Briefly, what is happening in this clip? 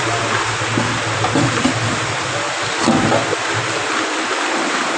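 Steady hiss of background noise with a few short knocks.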